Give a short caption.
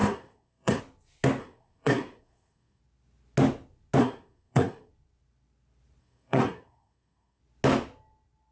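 Tack hammer striking wet acrylic paint on a hard painting panel.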